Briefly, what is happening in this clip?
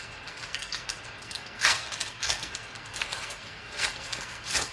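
Foil wrapper of a trading-card pack crinkling and tearing as it is opened by hand, in a run of short crackly rustles.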